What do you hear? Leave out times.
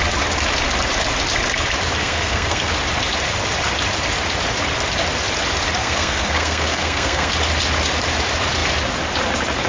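Steady hurricane rain falling on a yard and garden, with scattered drops ticking close by and a low rumble underneath.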